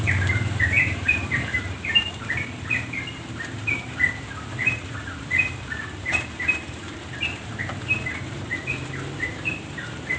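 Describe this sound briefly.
Female yellow-vented bulbul calling.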